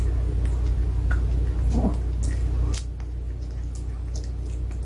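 A Pomeranian chewing a hard probiotic chew treat: sharp, irregular crunching clicks over a steady low hum.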